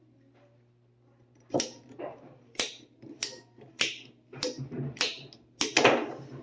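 Ratcheting pipe cutter being cranked through CPVC pipe: starting about two seconds in, about eight sharp clicks, roughly one every half second, as the ratchet advances the blade.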